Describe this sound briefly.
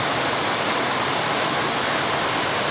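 Steady, even rushing noise with no other event.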